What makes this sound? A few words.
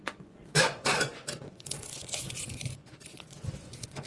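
handling noise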